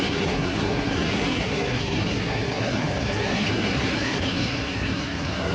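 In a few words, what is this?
diesel locomotive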